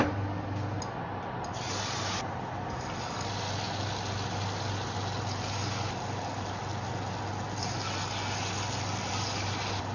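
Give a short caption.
Battered food frying in a shallow pan of hot oil, sizzling steadily.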